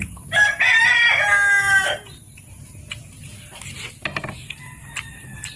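A rooster crowing once, a loud call of about a second and a half. Light clicks from a spoon and chewing sound before and after it.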